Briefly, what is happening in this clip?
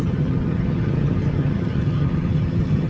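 Cabin noise inside a Sukhoi Superjet 100 airliner in flight: the steady rush of air and the sound of its two SaM146 turbofan engines, with a steady low hum running under it.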